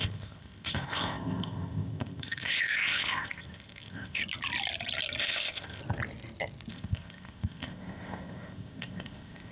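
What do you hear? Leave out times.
Wet liquid sounds close to the microphone.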